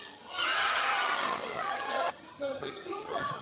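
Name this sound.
children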